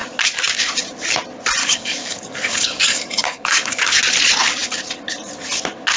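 A deck of tarot cards shuffled by hand: irregular swishes and soft snaps of the cards sliding and knocking together, several a second.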